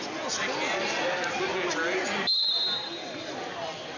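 Spectators chattering in a gymnasium. About two and a half seconds in comes a short high whistle blast, the referee's whistle starting the wrestling bout.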